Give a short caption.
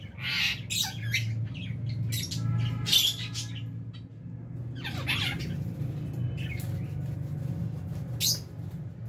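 A flock of lovebirds calling.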